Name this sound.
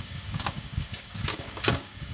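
plastic case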